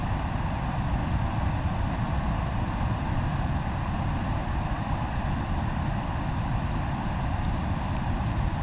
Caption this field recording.
places small mics on dried bushes. rain is starting and a dam not so far...